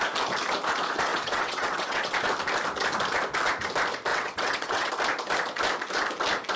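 A small group of people applauding: many hands clapping in a dense, steady patter.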